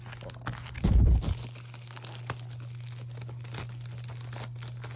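Paper packaging being handled and opened: irregular crinkling and crackling, with a single low thump about a second in and a steady low hum underneath.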